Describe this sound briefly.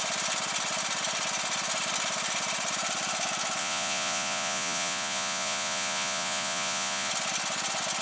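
Iseki five-row rice transplanter's engine running steadily.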